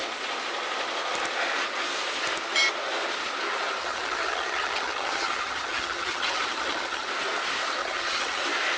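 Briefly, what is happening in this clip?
Pressure washer running steadily, spraying water onto a window-type air conditioner's coil during cleaning.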